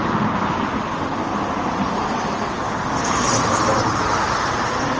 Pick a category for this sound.
Sound effects > Vehicles